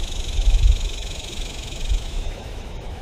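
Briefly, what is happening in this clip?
Cicada buzzing.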